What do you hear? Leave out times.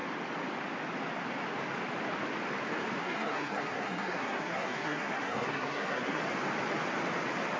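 Mountain stream rushing over rocks, a steady rush of water swollen after heavy rain.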